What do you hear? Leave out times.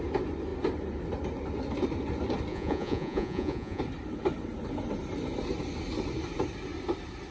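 A heritage diesel locomotive and its coaches pass slowly, the engine running with a low hum under the rumble and clicking of the wheels over rail joints.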